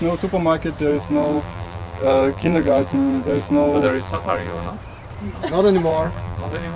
wien-stadlau, mühlgrund
landscape architect david fadovic talking about his memories of growing up in-between bratislava and vienna